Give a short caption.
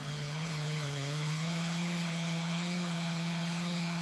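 Stihl two-stroke chainsaw with a freshly sharpened chain cutting oak at full throttle.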